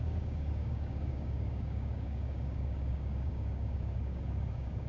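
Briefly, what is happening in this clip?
Cessna 172's single piston engine and propeller droning steadily, heard inside the cabin.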